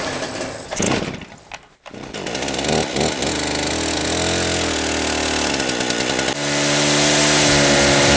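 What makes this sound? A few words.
chainsaw mill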